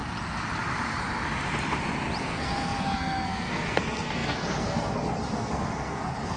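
Nanoplanes Babyshark RC plane's electric motor and propeller running in flight on a 4S battery, a steady buzz that grows a little louder through the middle and drops off near the end, with one sharp click about three and a half seconds in.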